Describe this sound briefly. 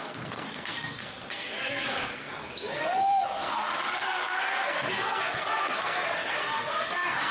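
A basketball bouncing repeatedly on a gym floor as players dribble up the court, with spectators' voices shouting and calling out over it.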